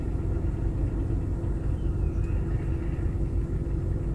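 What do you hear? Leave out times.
Steady low rumble of a car's engine running, heard from inside the cabin, with a faint constant hum over it.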